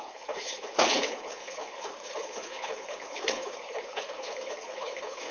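Electric sewing machine: a sharp click about half a second in, then the machine running steadily with a faint regular clatter.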